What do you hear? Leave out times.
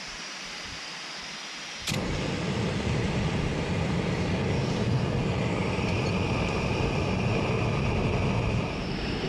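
Portable gas camping stove.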